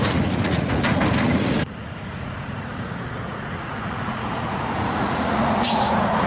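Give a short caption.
A self-propelled forage harvester runs steadily under load, its engine and cutter head chopping standing corn for silage.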